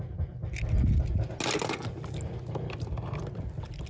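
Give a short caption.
A small die-cast toy car dropped into a plastic tub of water.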